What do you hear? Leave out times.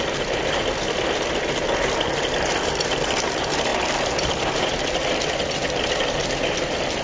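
Copper wire braiding machine running steadily, its bobbin carriers weaving the copper braid shield onto RG-213 coaxial cable, with a fast, even mechanical rattle.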